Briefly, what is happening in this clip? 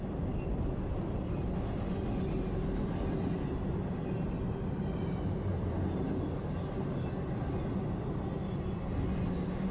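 CSX intermodal freight train's cars rolling steadily past, a continuous rumble of steel wheels on the rails.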